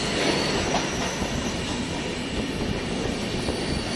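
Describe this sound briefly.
LHB passenger coach running slowly over points and crossings: a steady rail rumble with clicks over the joints.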